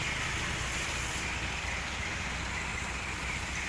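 Mitsubishi bus engine idling steadily, with the hiss of a garden hose spraying water onto the bus's side.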